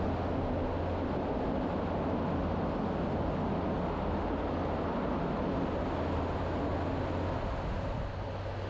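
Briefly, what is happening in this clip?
Motorcycle riding at steady speed: a low, even engine hum under a constant rush of wind and road noise.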